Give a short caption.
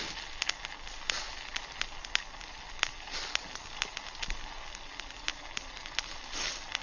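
Small open wood fire crackling, with many sharp pops and snaps.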